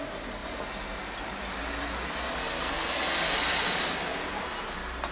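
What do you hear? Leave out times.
A road vehicle passing outside.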